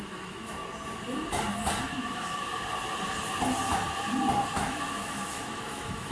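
JR West 227 series electric train pulling out and running past the platform: its motors give a steady whine over a low rumble, with a few sharp clicks from the wheels.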